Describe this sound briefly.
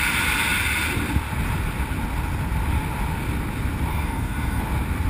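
Steady rush of wind over a camera microphone in paraglider flight.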